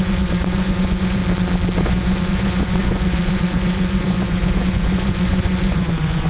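Quadcopter's four MultiStar 2212 920kv brushless motors spinning carbon-fibre propellers in a hover, heard from the GoPro on the craft: a steady hum over a hiss of air. The pitch dips slightly about six seconds in.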